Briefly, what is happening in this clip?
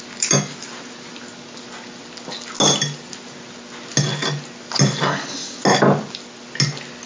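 Metal fork clinking and scraping against a ceramic plate in about a dozen short, irregular strokes.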